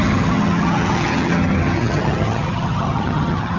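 Highway traffic passing close by: trucks and cars going past, a steady rush of tyre and road noise with a low engine hum underneath.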